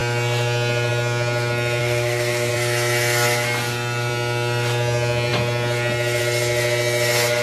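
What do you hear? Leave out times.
Corded electric hair clippers with a number-four guard, buzzing steadily as they cut through long hair.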